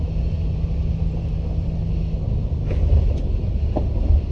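Jeep CJ7 engine running at low speed, a steady low rumble. A couple of light knocks come about three seconds in, and a short squeak follows near the end.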